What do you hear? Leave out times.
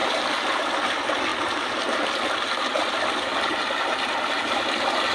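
Water gushing steadily from a submersible pump's outlet pipe into a concrete tank, splashing over hands held in the stream.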